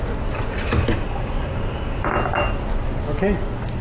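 Ceramic espresso cups being lifted off the espresso machine's drip tray: a single knock about a second in, then a quick cluster of clinks, one ringing briefly.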